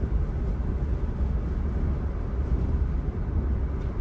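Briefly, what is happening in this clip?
Car driving steadily along a city road.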